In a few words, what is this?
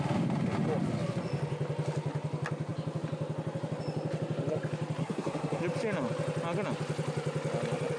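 motorcycle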